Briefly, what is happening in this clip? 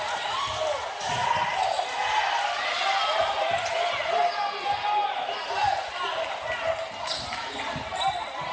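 Basketball game sounds in a gymnasium: a basketball bouncing on the hardwood floor in short knocks, over a steady layer of spectators' and players' voices and shouts.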